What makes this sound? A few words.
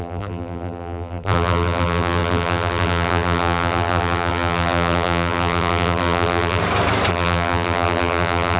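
cat, backhoe engine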